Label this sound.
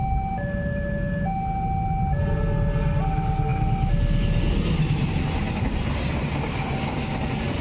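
crossing alarm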